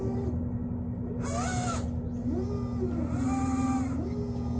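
A boat engine running steadily, with several rising-and-falling tones and two brief hisses over it.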